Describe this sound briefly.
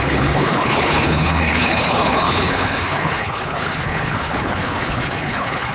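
A motor vehicle passing by.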